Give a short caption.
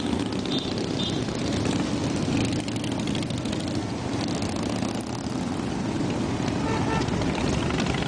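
A long line of cruiser and touring motorcycles riding past one after another, many engines running together in a steady, loud, low drone.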